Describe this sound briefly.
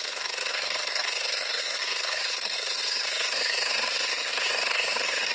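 A 12-volt car air compressor's electric motor and gear-driven piston running steadily at no load with its housing off, in a test run after repair.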